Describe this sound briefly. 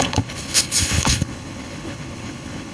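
Small hard plastic model-kit parts and hand tools handled at the workbench.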